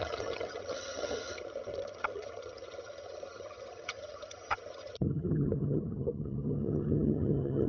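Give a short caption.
Underwater sound through a camera housing: a steady crackling hiss scattered with sharp clicks.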